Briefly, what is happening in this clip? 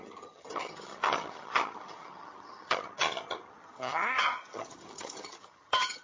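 Hand tools clinking and knocking against the steel bumper and its mounting while a bumper carriage bolt is worked loose.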